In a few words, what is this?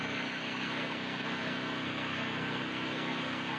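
generator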